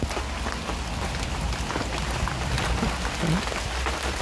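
Rain falling steadily in a thunderstorm, with many sharp individual drop hits over an even hiss and a low rumble underneath.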